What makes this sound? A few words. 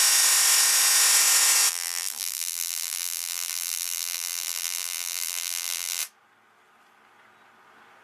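chop saw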